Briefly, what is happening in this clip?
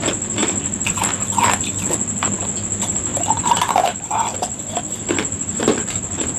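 Ice cubes being crunched and chewed close to the microphone: a long, irregular run of sharp cracks and crunches. A steady high-pitched whine sits underneath.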